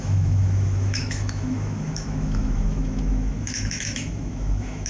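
Handheld spirit box sweeping through radio stations: a steady low hum broken by short clusters of quick clicks, about a second in and again around four seconds in.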